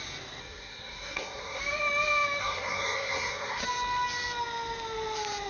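A cat yowling: one long drawn-out call that rises quickly at the start and then slowly sinks in pitch over about four and a half seconds, one of two cats calling at each other in a standoff.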